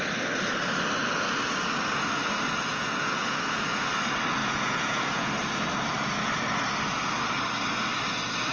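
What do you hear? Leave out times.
Taurus model gas turbine of a large-scale RC Mil Mi-24 helicopter running at speed: a steady high turbine whine over the rotor noise.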